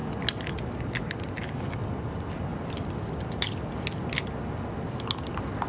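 Young raccoons chewing and rummaging through spilled garbage: irregular small crunches and crackles of food scraps and wrappers, a few a second, over a low steady hiss.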